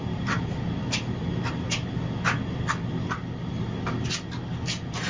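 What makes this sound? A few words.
trowel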